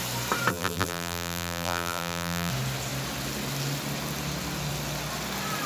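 Food sizzling as it is stir-fried in a wok, with a few quick metal clinks against the pan about a second in.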